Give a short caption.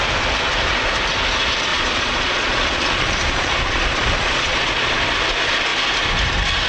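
Case Quadtrac 620 tracked tractor running steadily under load while pulling a Köckerling Vario cultivator and Brix roller: a heavy engine drone with a broad rushing noise over it.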